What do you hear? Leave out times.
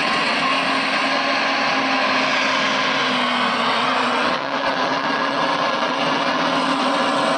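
Radio-controlled model hydraulic excavator (Liebherr 956) at work, its electric-driven hydraulic pump and motors giving a steady loud whir as it digs and swings.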